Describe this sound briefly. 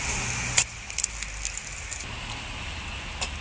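Water from a plastic bottle pouring and splashing onto a waterproof hiking boot's textured upper.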